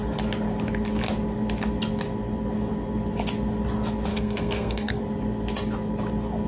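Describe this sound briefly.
Plastic freeze-pop sleeve crinkling as it is squeezed and eaten, with scattered small clicks and a few soft rustles, over a steady low hum.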